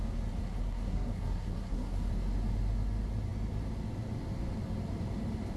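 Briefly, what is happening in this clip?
The Paccar 12.9-litre inline-six diesel of a 2015 Peterbilt 389, heard from inside the cab.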